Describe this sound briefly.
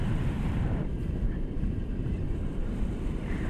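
Airflow of a tandem paraglider in flight buffeting an action camera's microphone: a steady, loud rush of wind noise.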